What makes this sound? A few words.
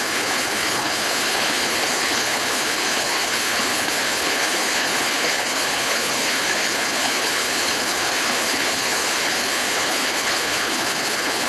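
rain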